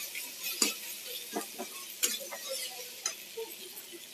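Onion-tomato masala sizzling in oil in a kadai, with a spatula scraping and tapping against the pan several times as it is stirred. The masala is being fried until the tomato cooks down.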